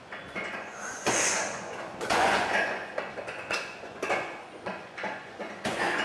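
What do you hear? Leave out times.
Heavy punching bag kicked with a bare foot and shin, giving sharp slapping thuds.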